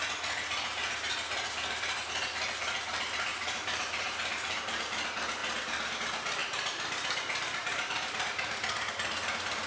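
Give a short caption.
The Twin Cam 88B V-twin of a 2002 Harley-Davidson Night Train idling steadily through Rinehart aftermarket exhaust pipes.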